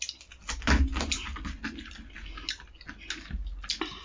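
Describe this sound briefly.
Close-miked messy eating by hand: wet chewing and lip-smacking, with fingers squelching through egusi soup and pulling apart soft cooked fish. It comes as a steady run of irregular wet clicks and smacks, with a few heavier thumps.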